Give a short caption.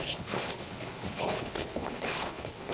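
Wet dog rolling and rubbing itself on a carpet after a bath: irregular scuffs and soft thumps of fur and paws on the pile.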